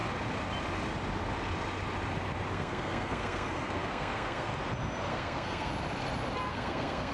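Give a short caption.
Steady city street traffic noise: cars, a yellow cab, a box truck and a coach bus driving through an intersection, a continuous mix of engines and tyres.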